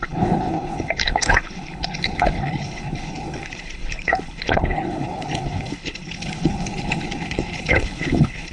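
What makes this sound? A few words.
ocean waves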